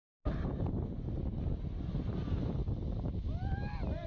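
Heavy wind buffeting the microphone, a loud rumbling hiss that hides almost everything else. Near the end a person lets out one long, held shout.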